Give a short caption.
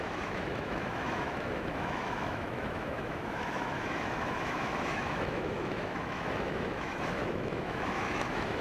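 Steady rush of wind over the onboard camera of an E-Uhu electric RC model glider in flight, with a faint tone that wavers up and down now and then.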